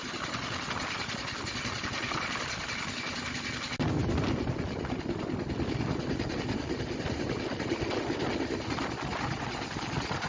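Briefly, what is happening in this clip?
Kamrup Express passenger train running at speed, heard from a moving coach: a steady rumble and rush of wheels on rail.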